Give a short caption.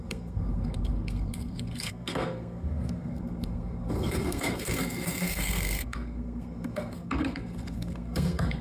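Irregular clicks, taps and light metallic rattles of bicycle parts being handled and fitted by hand, such as a hydraulic disc brake caliper and a rear derailleur.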